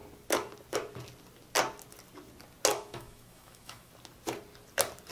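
Yellow slime being kneaded and squeezed by hand, giving irregular sharp clicking and squelching pops, about six in a few seconds.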